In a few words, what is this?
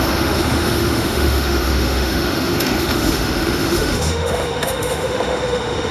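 room noise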